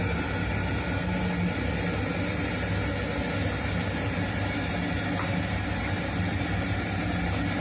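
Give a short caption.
0 gauge model trains running on the layout: a steady low hum under a constant hiss.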